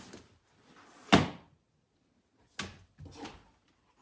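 A single loud bang about a second in, followed by two softer knocks, like a door or a piece of furniture being bumped.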